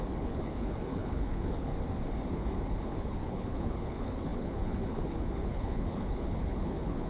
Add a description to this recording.
recorded in the back of a restaurant, near the delivery ramp and staff entrance. you can hear staff laughs and conversations through the buzz of AC units. (roland r-07)